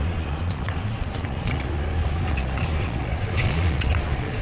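A few light metallic clicks and scrapes as a small hand tool works the steel return spring of a Chevrolet Onix 1.0 three-cylinder's variable valve timing cam pulley, compressing the spring to seat it on its pins. A low steady hum runs underneath.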